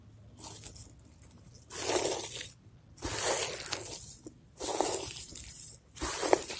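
Dry tulsi (holy basil) seed heads being crushed and rubbed by hand over a plate to free the seeds: a crackly rustling in five strokes of about a second each, with short pauses between.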